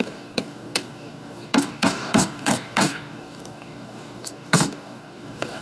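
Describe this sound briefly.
Electric hand mixer running in a plastic bowl of stiffening ice cream.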